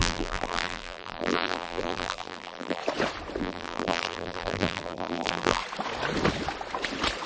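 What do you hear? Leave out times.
Pond water splashing and sloshing in irregular strokes as a fishing net is worked through it.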